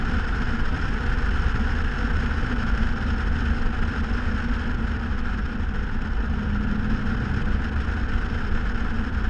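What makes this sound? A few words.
car exhaust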